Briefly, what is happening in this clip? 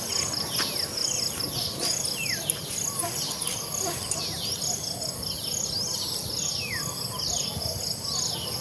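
Steady chorus of insects, a fast pulsing high trill, with many short downward chirps scattered throughout.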